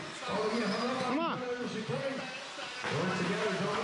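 Indistinct men's voices talking in a large, echoing indoor hall, with one brief sound that rises then falls in pitch about one and a half seconds in.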